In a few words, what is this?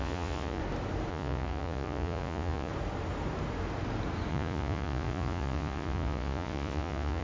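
background noise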